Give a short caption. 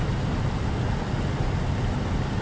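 Mountain stream rushing over rocks and rapids.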